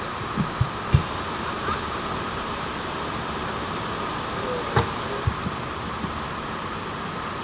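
Steady hum of an idling vehicle, with a few dull knocks in the first second or so and a single sharp click about five seconds in.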